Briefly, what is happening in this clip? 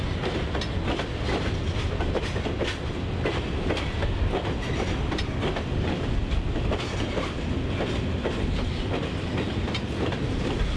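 Freight train of covered hopper cars rolling steadily past: a continuous heavy rumble with the clickety-clack of wheels over rail joints and many sharp metallic clicks.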